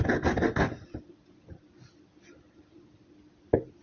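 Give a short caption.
A thin metal blade sawing through the neck of a plastic PET bottle, just under the collar, in sped-up footage: rapid back-and-forth scraping strokes. The strokes come in four bursts, with short pauses of scattered scrapes between them.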